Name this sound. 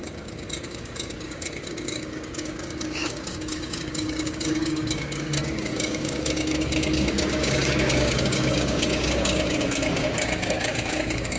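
vehicle engine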